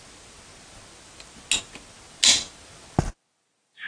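Three short sharp clicks and knocks of hard plastic kit parts being handled, spaced under a second apart, the last a duller knock that cuts off suddenly.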